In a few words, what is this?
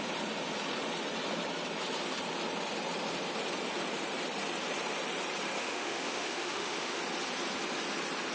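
power tiller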